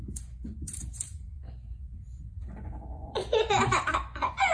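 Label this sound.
child laughter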